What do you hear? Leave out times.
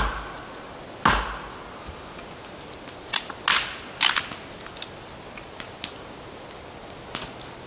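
Axe chopping into a log.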